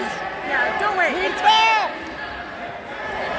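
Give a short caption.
Spectators shouting and talking in a gym hall, a mix of voices throughout.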